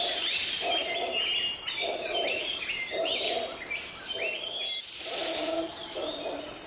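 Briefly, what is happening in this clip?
Forest ambience that fades in.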